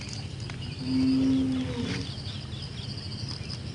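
A cow moos once, a single steady low call about a second long starting about a second in, over a steady high chirring of insects.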